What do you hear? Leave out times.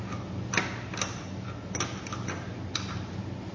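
Irregular metal clinks and taps of a wrench working the rear axle nut of an electric scooter, with three louder ringing clinks, over a steady low hum.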